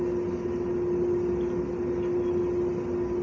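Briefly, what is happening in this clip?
Steady mechanical hum with one constant droning tone, as from running machinery.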